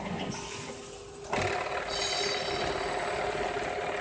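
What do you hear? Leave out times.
Automatic bag-packing machine at work. It starts with a few clicks.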